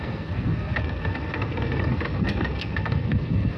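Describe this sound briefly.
Open-top safari jeep driving on a rough dirt track: its engine running under a steady low rumble, with many short knocks and rattles from the vehicle jolting over the road.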